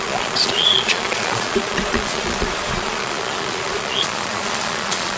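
Flying insects buzzing near the microphone in a steady drone, with a few short, high bird chirps over it.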